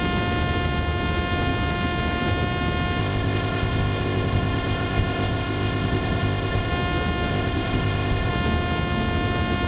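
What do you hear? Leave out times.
Parrot Disco fixed-wing drone's electric motor and pusher propeller running at a steady high-pitched whine during a high-speed low pass, over heavy wind rush on the onboard microphone.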